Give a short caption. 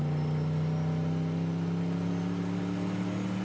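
Turbocharged 6.0-litre LS V8 in a 1995 GMC K2500 pulling hard under acceleration, heard from inside the cab.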